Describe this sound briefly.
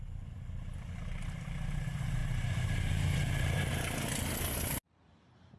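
Diesel locomotive hauling coaches as it approaches, its deep engine rumble and the rail noise growing steadily louder.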